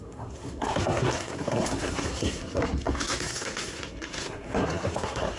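Paper shopping bag and paper rustling and crinkling irregularly as items are lifted out of the bag and a folded paper is handled.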